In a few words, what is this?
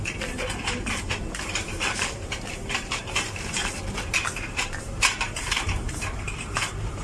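shopping trolley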